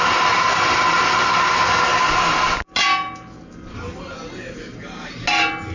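A steady hiss, then the lid of a speckled black enamelware (graniteware) pot clanging twice against the pot with a short metallic ring: once a little past halfway and again near the end.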